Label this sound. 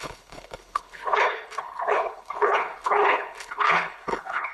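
paint roller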